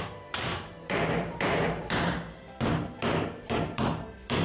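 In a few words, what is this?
crab cracking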